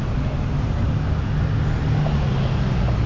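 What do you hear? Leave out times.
Steady low rumble of wind buffeting the microphone of a camera mounted on the outside of a moving car, mixed with road and engine noise.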